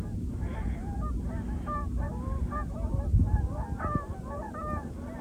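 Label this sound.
geese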